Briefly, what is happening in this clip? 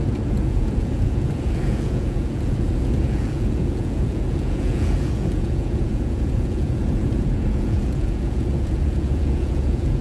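A car driving along, heard from inside the cabin through a dashboard drive recorder: a steady low rumble of engine and tyre noise.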